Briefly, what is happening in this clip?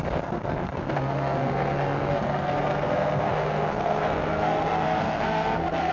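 Mazda MX-5 race car's four-cylinder engine at full throttle, heard from inside the cockpit over wind and road noise. Its pitch climbs slowly.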